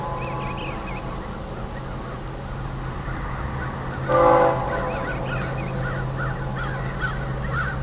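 Diesel locomotive horn of an approaching freight train, heard from a distance: one short blast about halfway through, sounding for the grade crossing. Birds chirp around it over a low steady hum.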